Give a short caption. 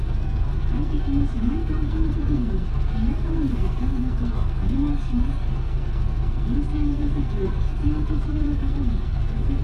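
Inside an Isuzu PJ-LV234N1 city bus on the move: the diesel engine and road give a steady low drone.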